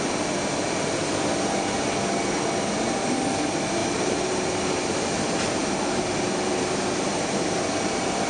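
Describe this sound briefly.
Maka PE70 CNC router running: a steady rushing machine noise with a held high whine.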